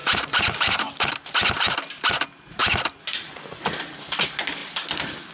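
Airsoft guns firing: a string of sharp single shots, irregularly spaced, some in quick pairs and clusters.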